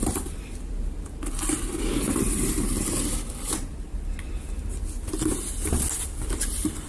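Pocketknife blade slitting the packing tape along a cardboard box's seam, a rough scraping tear, then the cardboard flaps being pulled open with a few sharp knocks and scrapes.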